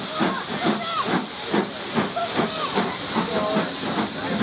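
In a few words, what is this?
steam locomotive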